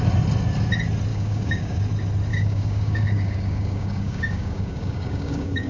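Scania truck's diesel engine running at low speed, heard from inside the cab as a steady low drone that eases off slightly. Faint light clicks or rattles come now and then.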